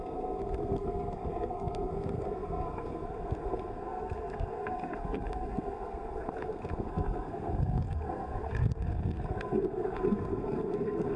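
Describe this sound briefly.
Underwater sound picked up by a camera's microphone beneath the surface: a muffled, continuous wash of water noise with steady droning tones and scattered faint clicks.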